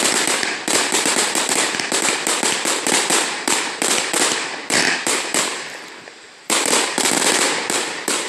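Fireworks display: rapid volleys of sharp bangs, three or four a second, thinning out about six and a half seconds in. A fresh volley follows and fades away near the end.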